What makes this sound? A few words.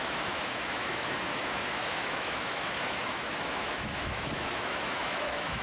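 typhoon wind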